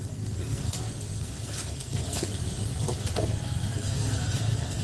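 Wood fire crackling in a clay stove under a simmering wok of coconut-milk curry: a few sharp crackles over a steady low rumble.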